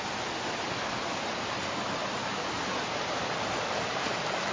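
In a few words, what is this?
stream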